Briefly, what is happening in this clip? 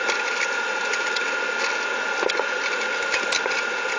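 Scattered small clicks, taps and rustles of hands working a metal shelf mounting rail and its screws and metal drywall anchors against the wall.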